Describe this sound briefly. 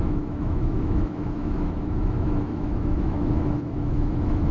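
Inside a Yutong coach cruising on a motorway: steady engine drone and tyre rumble with a constant hum.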